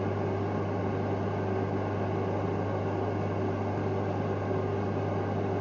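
Steady low electrical hum with a fainter higher tone and an even hiss, from running aquarium equipment such as a pump.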